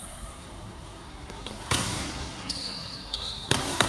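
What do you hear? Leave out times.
Boxing gloves landing punches during sparring.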